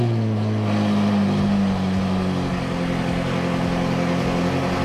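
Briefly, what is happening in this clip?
Modified Ferrari 458 Italia's V8 with an aftermarket RYFT exhaust doing a cold start.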